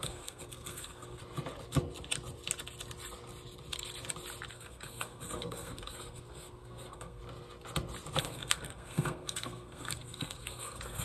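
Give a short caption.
Origami paper being folded and creased by hand: an irregular run of soft taps, clicks and crinkles as fingers press and flatten the paper.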